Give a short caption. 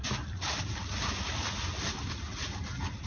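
Dry fallen leaves rustling and crunching as two dogs run and scuffle through them in play.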